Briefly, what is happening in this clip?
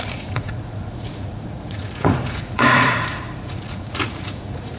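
Metal spoon tapping and clinking against a glass baking dish and a plastic mixing bowl as raw ground beef is scooped out and pressed flat. The taps are irregular and sharp, some in quick runs of several.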